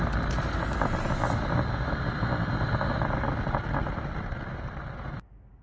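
Yamaha XTZ Ténéré 250's single-cylinder engine running at road speed with wind rushing over the microphone, easing off slightly and then cutting off abruptly about five seconds in.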